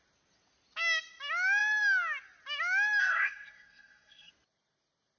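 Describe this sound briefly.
Indian peafowl (peacock) calling.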